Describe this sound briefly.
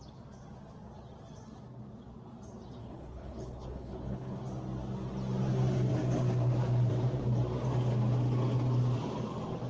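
A motor vehicle passes.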